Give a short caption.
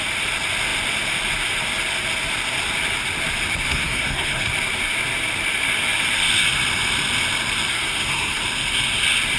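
Jet boat running fast on a river: steady motor noise mixed with water rushing past the hull and wind on the microphone.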